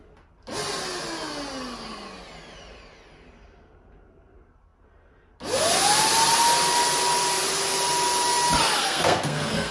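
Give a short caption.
Wagner W 590 FLEXiO handheld paint sprayer's turbine blower.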